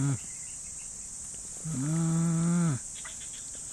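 Steady high-pitched insect chorus, crickets or similar. Over it, two low, drawn-out, even-pitched calls or hums: a short one at the start and a louder one lasting about a second, a couple of seconds in.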